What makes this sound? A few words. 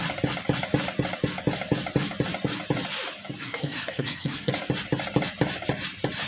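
pencil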